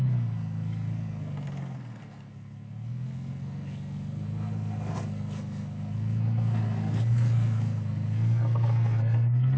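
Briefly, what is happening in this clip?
Toyota Tacoma pickup's engine revving up and down under load as it crawls up a steep slickrock step on an open front axle.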